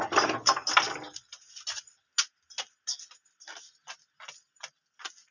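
A loud rustle for about a second and a half, then light, sharp footsteps of a toddler and his mother walking, about three steps a second.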